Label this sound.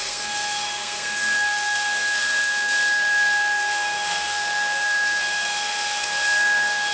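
vacuum cleaner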